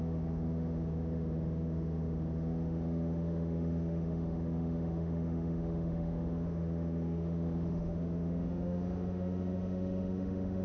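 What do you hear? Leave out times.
Paramotor engine and propeller running steadily in flight.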